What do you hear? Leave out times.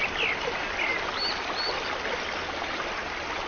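Steady rushing of running water, like a stream.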